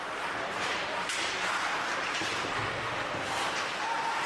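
Ice hockey game noise: a steady wash of skate scraping and crowd noise, with several sharp knocks of sticks, puck and boards.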